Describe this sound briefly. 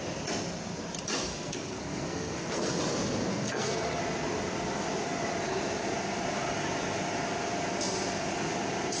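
Factory floor noise from welding positioners.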